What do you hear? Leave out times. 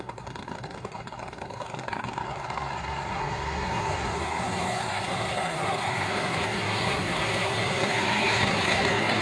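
Remote-controlled crop-spraying helicopter's engine idling low and steady.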